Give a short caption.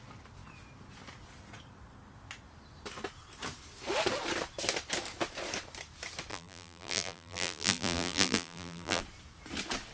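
Small electric air pump inflating a sleeping mat.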